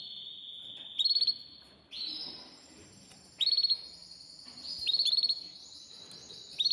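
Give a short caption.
Domestic canary singing.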